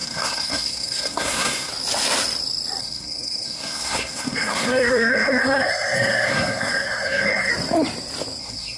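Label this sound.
rooster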